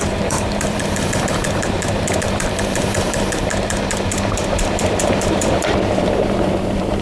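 Typing on a laptop keyboard: a quick run of key taps, about three or four a second, ending with one sharper tap about five and a half seconds in, over a faint steady hum.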